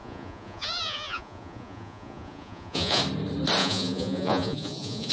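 A ginger kitten gives one short, wavering meow about half a second in. About two and a half seconds in, a few sharp slaps follow, the loudest a little later, as a yoga mat is flipped out onto a wooden floor.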